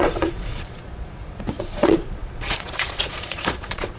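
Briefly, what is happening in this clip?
Household objects being handled and set down: scattered separate knocks and taps.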